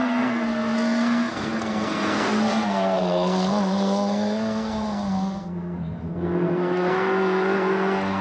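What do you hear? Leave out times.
Hillclimb race cars, among them a Peugeot 206 and a Renault Clio, accelerating hard through bends one after another. Each engine note climbs through a gear and drops at the shift.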